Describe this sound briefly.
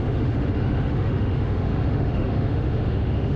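Harley-Davidson V-twin motorcycle engine running steadily at road speed, with wind rush, as heard from on the moving bike.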